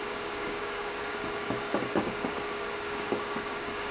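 Soft knocks and taps of a hand pressing a breaded pork chop into breadcrumbs in a ceramic bowl, several close together about one and a half seconds in and one more a little later, over a steady low hum.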